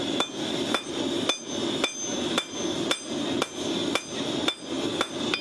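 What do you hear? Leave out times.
Hand hammer striking red-hot rasp steel on an anvil.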